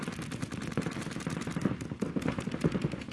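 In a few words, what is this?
paintball marker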